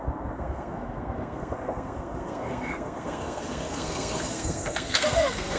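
Wind buffeting the microphone, a steady rumbling noise. A short voice call comes near the end.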